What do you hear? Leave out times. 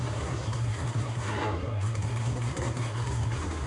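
Drag racing car engine idling with a steady low rumble.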